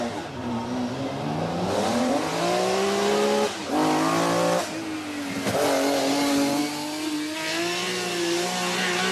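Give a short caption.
The Opel Omega Evo 500 race car's naturally aspirated 3.8-litre inline-six accelerating hard out of a hairpin and up the hill.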